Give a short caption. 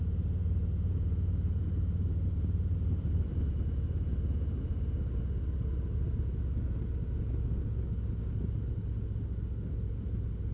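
Harley-Davidson touring motorcycle's V-twin engine running at road speed under wind rush on the camera microphone, a steady low rumble.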